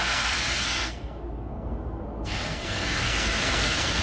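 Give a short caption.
Red-hot forged steel knife blade being quenched, hissing in two long bursts with a short pause between as the blade is dipped into the quench liquid.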